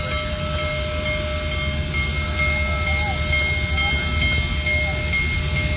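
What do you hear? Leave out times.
Union Pacific Big Boy No. 4014, a 4-8-8-4 articulated steam locomotive, rolls slowly past with a steady low rumble and hiss. Several steady high tones run over the top.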